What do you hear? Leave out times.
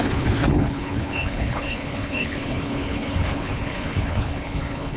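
Nissan Sylphy 1.6 four-cylinder petrol engine idling steadily.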